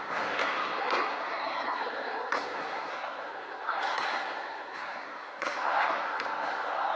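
Basketball bouncing on an indoor court: a handful of sharp, irregularly spaced bounces that echo in the large hall, over a background murmur of players' voices.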